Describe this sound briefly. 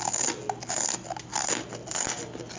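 Crunchy Cheetos being chewed close to the microphone.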